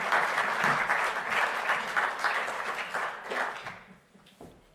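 Audience applauding at the end of a lecture, the clapping thinning out and dying away about four seconds in, with a last clap or two after.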